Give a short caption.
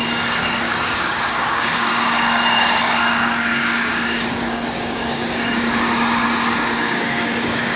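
Corded electric leaf blower-vacuum running steadily with a constant motor whine, its rushing air swelling and fading, with a few brief crackles.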